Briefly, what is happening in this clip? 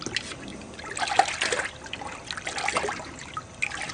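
Antifreeze-and-water coolant sloshing and swirling in a plastic bucket as it is stirred with a wooden stick, in uneven swells.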